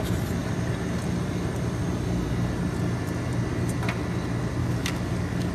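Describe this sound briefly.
Steady low mechanical hum of a rolled ice cream machine's refrigeration unit running under its frozen pan, with a few short clicks of metal spatulas.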